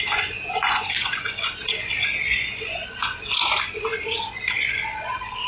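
Custard mixture poured slowly from a glass bowl into a pot of milk and vermicelli while a spatula stirs. Small splashes and irregular clicks and scrapes of the spatula against the pot.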